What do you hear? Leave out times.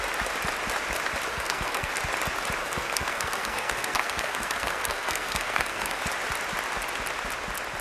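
A large seated audience applauding.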